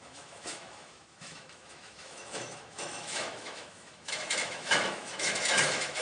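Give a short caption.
Rabbits scuffling and shifting about on the wire floor of a hutch during a breeding attempt.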